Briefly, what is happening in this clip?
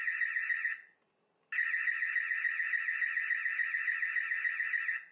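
Dahua TiOC security camera's built-in active-deterrence siren sounding its motion-detection alarm, quite loud: a high, rapidly warbling tone.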